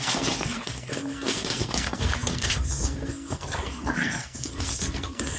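Toy poodle puppies scuffling on a fleece blanket and wooden floor: a busy run of small scratches, rustles and paw clicks. A brief high-pitched puppy whimper comes about four seconds in.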